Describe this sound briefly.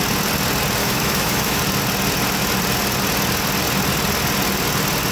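Chrysler 2.7-litre DOHC 24-valve V6 idling steadily.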